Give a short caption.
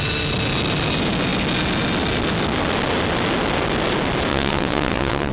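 Heavy wind rush and buffeting on the onboard camera of an HK Bixler RC foam plane in flight, loud and distorted, with the faint whine of its electric pusher motor and propeller shifting in pitch.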